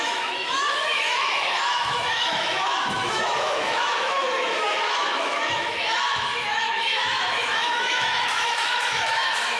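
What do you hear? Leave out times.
A basketball being dribbled on a hardwood gym floor, with repeated bounces, under constant shouting and talk from players and spectators.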